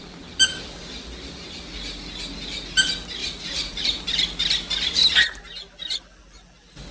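Cockatiel calling: two short, sharp chirps about a half and two and a half seconds in, then a couple of seconds of busy chattering mixed with clicks that breaks off into near quiet around five and a half seconds in.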